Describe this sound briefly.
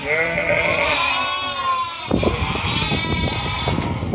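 A flock of sheep bleating.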